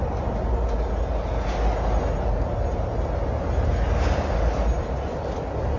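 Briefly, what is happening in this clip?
Cabin noise inside a moving bus: a steady engine drone and road rumble, with a few light rattles now and then.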